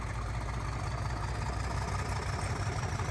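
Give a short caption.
Class 50 diesel locomotive's English Electric 16-cylinder turbocharged engine working hard as it pulls away with a train, getting louder as it approaches. A high whistle rises as it comes close and falls away as it passes.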